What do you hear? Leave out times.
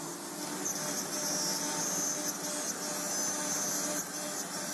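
CNC router spindle running steadily with a whine while its bit cuts grooves into a sheet panel.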